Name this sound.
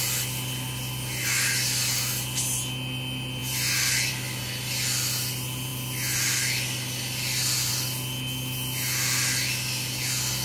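sanding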